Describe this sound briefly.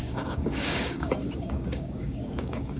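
Utility knife blade slicing along the packing tape on a cardboard box: faint scraping.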